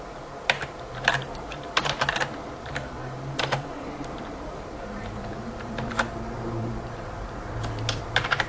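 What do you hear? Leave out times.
Typing on a computer keyboard in quick bursts of key clicks with short pauses between them.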